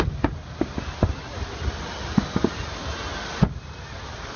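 Fireworks display: shells bursting overhead in several sharp bangs at irregular intervals, a louder one about three and a half seconds in, over a steady low rumble.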